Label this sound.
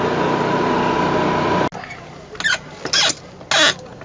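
screwdriver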